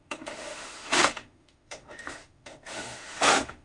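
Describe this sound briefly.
Fresh gasoline poured from a gas can into the lawn mower's fuel tank: splashing in spells.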